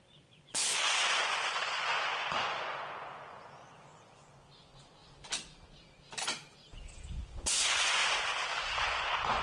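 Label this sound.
rifle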